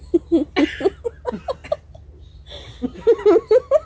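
A person laughing in two bursts of short, repeated voiced pulses; the second burst, about three seconds in, is louder.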